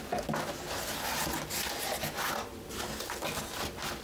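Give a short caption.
Cardboard shipping box opened by hand: flaps rubbing and a few light knocks.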